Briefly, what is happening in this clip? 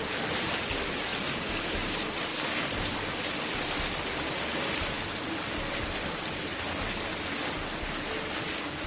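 Tour boat under way: a steady rush of water and wind over the microphone, with a low, even engine hum beneath it.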